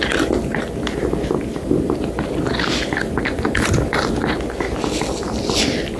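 Black cat chewing dry Temptations cat treats, faint irregular crunches close by, ending with one sharper, louder click.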